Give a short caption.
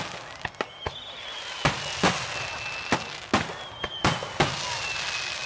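Aerial firework shells going off in quick succession: many sharp bangs over a steady crackle. Four long whistles rise in, each sliding slowly down in pitch.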